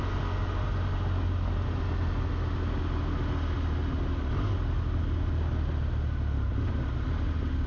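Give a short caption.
Motorcycle engine running under way with wind rushing past, heard from the rider's seat.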